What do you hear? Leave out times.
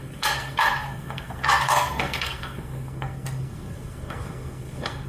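Light clicks, taps and scrapes from a chrome Harley-Davidson air cleaner cover being handled and fitted into place, metal against metal.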